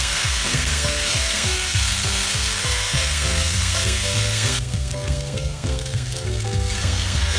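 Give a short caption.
Pork, potato and green pepper strips sizzling in hot oil in a frying pan while being stir-fried with chopsticks.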